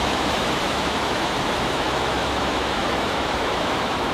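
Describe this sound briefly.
Steady wind through woodland trees, an even hiss like distant surf.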